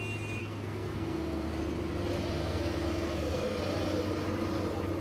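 Diesel engines of a tracked asphalt paver and the dump truck feeding it, running steadily as the paver lays asphalt: an even, continuous drone.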